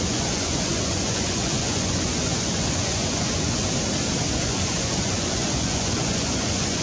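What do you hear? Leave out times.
Waterfall rushing in a steady, unbroken roar, with no bird calls standing out.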